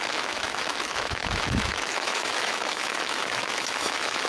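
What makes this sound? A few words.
frying food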